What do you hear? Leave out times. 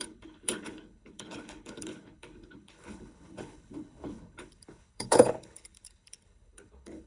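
Small steel parts and hand tools worked at a lathe's collet chuck: runs of metal clicks and clinks, with three louder sharp metallic knocks spread through, as an indicator holder is gripped with pliers and unthreaded from its ball, which is held in the collet.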